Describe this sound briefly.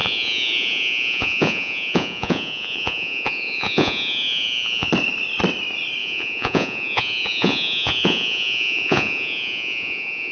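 Fireworks display.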